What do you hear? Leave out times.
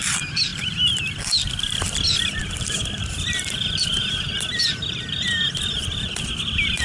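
A flock of wading shorebirds calling: overlapping chattering and trilling calls, with many short sharp calls scattered throughout, over a faint low background rumble.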